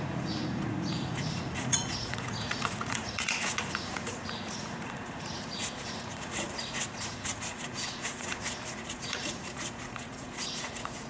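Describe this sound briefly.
Light clicks, taps and scrapes of hands fitting the plastic throttle switch housing back onto a motorcycle handlebar and starting its screws.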